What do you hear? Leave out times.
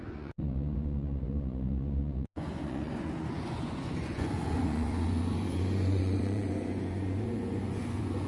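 Roadside traffic in short spliced clips: engines of passing trucks and a passenger jeepney. The last and longest clip holds a vehicle passing close, with a low engine drone that swells and holds steady before fading.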